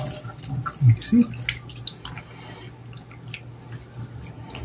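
Water dripping and trickling into a bathroom sink from a wet kitten held over it during rinsing: faint, scattered small drips and splashes.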